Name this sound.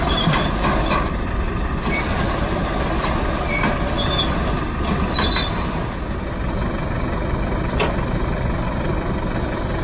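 truck engine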